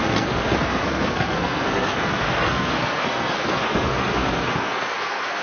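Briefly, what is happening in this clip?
Wind rushing over the microphone of a camera mounted on a moving motorcycle: a loud, steady rush that drowns out the engine, its low rumble easing briefly a few times.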